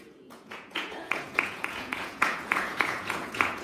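Audience applauding the end of a talk. It starts faintly and swells within the first second, with separate sharp claps standing out over the patter.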